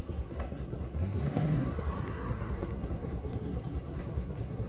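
A Holstein Friesian cross dairy cow lowing once, a single call of about a second, over a steady low rumble.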